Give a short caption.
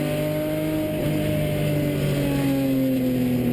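Nissan 260Z vintage racecar's engine running hard on track, heard from the cockpit.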